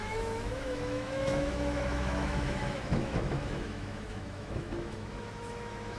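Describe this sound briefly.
Wheel loader's diesel engine running.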